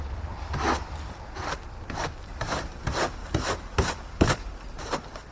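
Hand snow brush and ice scraper scraping ice and crusted snow off a car windshield, in quick uneven strokes about two to three a second.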